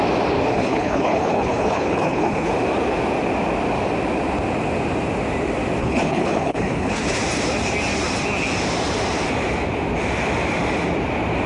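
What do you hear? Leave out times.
SEPTA Broad Street Line express subway train approaching and running into the station.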